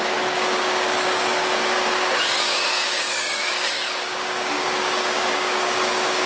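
A sliding miter saw making an angled cut through a length of 2x3 framing lumber; the cut runs from about two to three and a half seconds in, with a high whine that dips and rises again. Under it is a steady hiss with a low hum.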